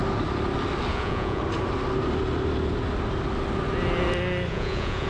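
Motor scooter riding through city traffic: wind rumbling on the microphone over the scooter's running engine and street noise, steady throughout.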